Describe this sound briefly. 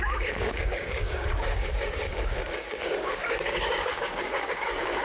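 White domestic turkeys following a walker, giving short soft calls.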